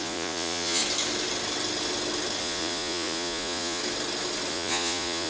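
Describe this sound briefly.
Film projector running: a steady mechanical whir.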